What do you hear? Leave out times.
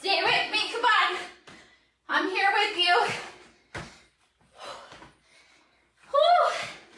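A woman's voice in short spoken bursts.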